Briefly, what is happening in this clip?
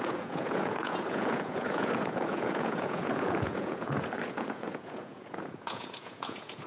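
Boots of a large column of marching soldiers on an asphalt road.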